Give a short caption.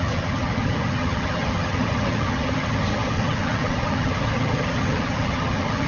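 Steady low electrical hum of a running fan or kitchen appliance, with a few faint clicks and knocks.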